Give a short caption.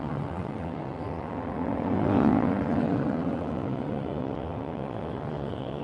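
Motorcycle ridden along a city street: steady engine hum and road noise.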